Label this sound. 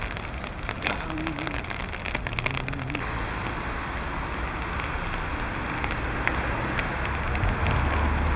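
street ambience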